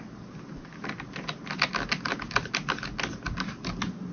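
Precision screwdriver driving a small screw into a laptop's metal bottom cover: a fast run of light clicks, about six a second, starting about a second in and stopping near the end.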